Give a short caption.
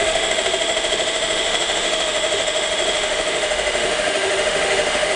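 Homemade scroll saw driven by an electric jigsaw, running steadily with an even mechanical hum.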